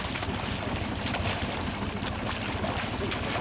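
A boat's engine runs with a steady rumble under wind noise on the microphone, with water splashing and rushing alongside.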